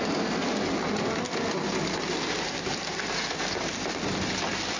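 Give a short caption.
Refuse truck's rear compaction mechanism crushing a washing machine in the hopper: a continuous din of cracking, crunching and snapping metal and plastic.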